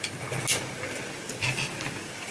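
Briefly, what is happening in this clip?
Model railway rolling stock handled on the track.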